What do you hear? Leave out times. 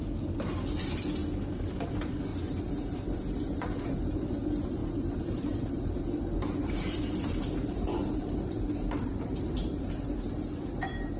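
Small whole brinjals (eggplants) deep-frying in hot oil in a wok, a steady sizzle and bubbling. A metal slotted spoon clinks against the pan now and then as they are scooped out.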